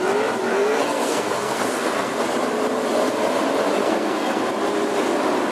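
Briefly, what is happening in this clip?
A pack of BriSCA F1 stock cars' V8 engines racing, many engines revving up and down over each other.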